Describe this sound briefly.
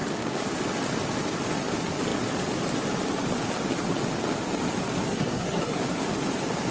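Muddy floodwater rushing in a steady, unbroken torrent, mixed with heavy rain.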